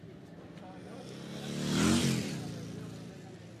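A motor vehicle passing by: its engine noise swells to a peak about two seconds in, its note rising and then falling in pitch, and then fades away.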